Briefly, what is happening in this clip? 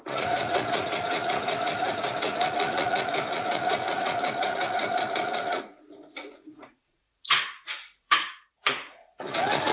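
Domestic sewing machine stitching a curved seam through two layers of fabric.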